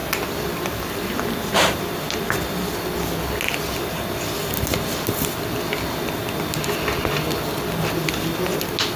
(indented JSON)
{
  "title": "Fričova 6 - Flat sounds with a cat",
  "date": "2020-04-14 14:30:00",
  "description": "the sounds of my flat",
  "latitude": "49.22",
  "longitude": "16.58",
  "altitude": "251",
  "timezone": "Europe/Prague"
}